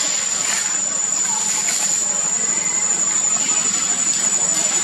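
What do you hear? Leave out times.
Insects in the trees droning, a steady high-pitched whine over a hiss.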